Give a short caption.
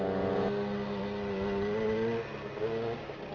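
Mini motocross bike engine revving under way.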